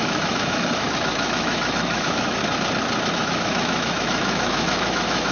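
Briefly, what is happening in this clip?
Diesel engine of a self-loading concrete mixer running steadily at low revs.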